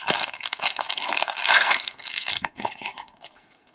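Plastic wrapper of a trading-card pack being torn open and crinkled by hand. The crackling stops for about a second near the end.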